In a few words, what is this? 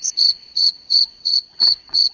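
insect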